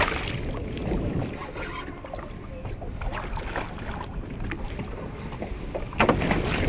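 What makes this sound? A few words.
fish splashing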